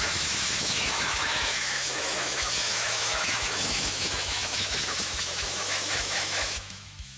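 Compressed-air blow gun hissing in a continuous blast, cutting off abruptly about six and a half seconds in.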